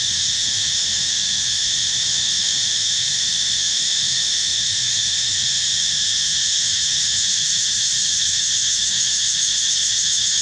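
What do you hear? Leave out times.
Insect chorus buzzing loudly and steadily, a high-pitched sound that holds unchanged throughout.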